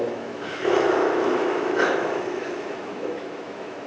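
A person's voice making a drawn-out sound without words. It starts about a second in and fades away over the next two seconds.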